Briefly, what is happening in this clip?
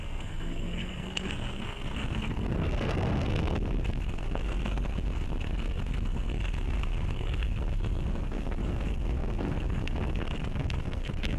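Strong storm wind blasting the microphone, a loud, steady rushing noise heaviest in the low end.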